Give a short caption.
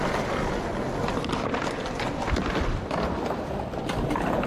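Skateboards rolling over paving.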